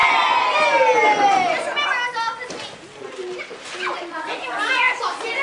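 A group of children's voices shouting together, loudest in the first two seconds, then scattered chatter and calls that grow louder again near the end.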